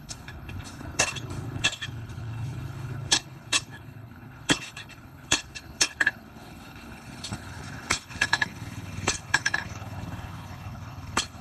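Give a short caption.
Small sledgehammer striking a steel bar, salvaged from a car steering wheel, on a post anvil.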